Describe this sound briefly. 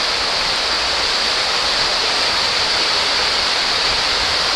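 Steady rush of fast-flowing river rapids heard through the woods.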